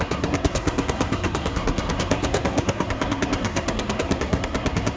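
Machine gun firing a continuous burst of rapid, evenly spaced shots, about nine a second.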